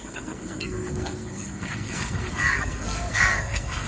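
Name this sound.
bird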